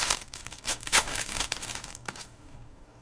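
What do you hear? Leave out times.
Foil trading-card pack being torn open and its wrapper crinkled.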